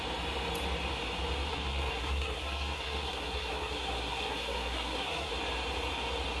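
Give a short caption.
DC TIG welding arc on stainless steel from a Unitor UWI 500 TP inverter welding machine: a steady hiss with a constant hum while filler rod is fed into the weld pool.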